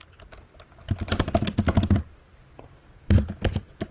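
Computer keyboard typing: a quick run of keystrokes about a second in, then one louder keystroke a little after three seconds, followed by a few lighter ones.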